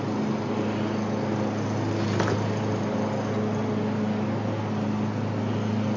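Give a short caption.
Steady low background hum throughout.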